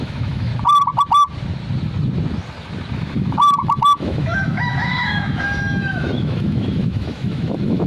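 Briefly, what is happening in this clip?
Caged zebra dove (perkutut) cooing.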